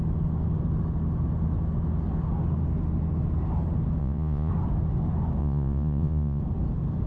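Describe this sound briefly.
Inside the cabin of a 2006–2011 Honda Civic Si cruising steadily at highway speed, its K20 four-cylinder running through a Full Race 3-inch exhaust and Skunk2 Alpha header: a steady low exhaust hum under tyre and road noise.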